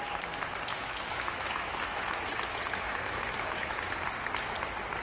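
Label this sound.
crowd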